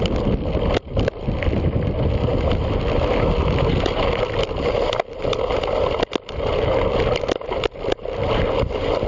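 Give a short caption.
Riding noise of a mountain bike descending a rough trail, picked up by a camera on the bike: wind rushing over the microphone and the bike rattling, with sharp knocks over bumps.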